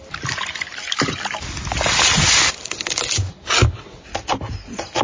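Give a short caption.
Knife cutting and scraping through raw liver and heart on a wooden cutting board, with wet handling of the meat and scattered knocks.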